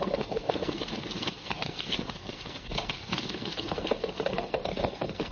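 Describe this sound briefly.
Horses galloping: a fast, continuous clatter of hoofbeats.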